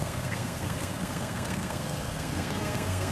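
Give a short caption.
Jilapi batter spirals deep-frying in hot oil in a karai: a steady sizzle with scattered small pops.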